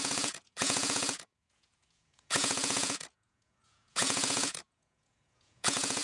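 Airsoft gun firing five short full-auto bursts, each under a second long, with gaps of about a second between them.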